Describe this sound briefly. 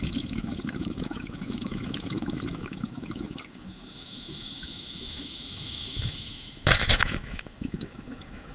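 Underwater scuba breathing through a demand regulator: a hiss on each inhale.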